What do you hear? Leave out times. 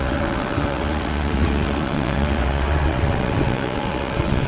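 Boeing 787-9 Dreamliner's Rolls-Royce Trent 1000 turbofans running at taxi power: a steady jet whine over a low rumble.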